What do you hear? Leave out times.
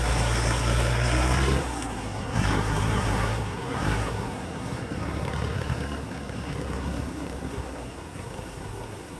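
Mahindra 475 DI tractor's four-cylinder diesel engine running under load as it tows a loaded trolley through deep water.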